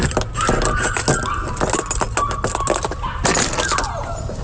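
A door handle and latch rattling and clicking as a door is opened, with faint high whining from hungry puppies behind it.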